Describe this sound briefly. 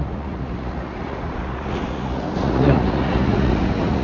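Surf breaking and washing up the beach, mixed with wind buffeting the microphone.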